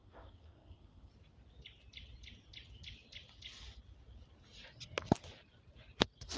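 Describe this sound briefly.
A puppy chewing on a dead rooster.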